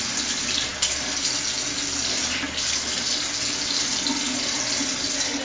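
Water running steadily from a bathroom tap and splashing as a section of hair is wetted under it, fading out at the very end.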